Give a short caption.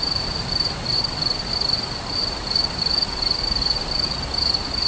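A cricket chirping steadily in a quick, even pulsing rhythm over the soft, steady rush of a shallow river running over stones.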